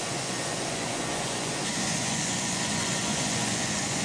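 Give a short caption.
Coffee roaster at the drop: roasted beans pour from the drum and rattle in the perforated cooling tray under its stirring arms, over the steady rush of the cooling fan.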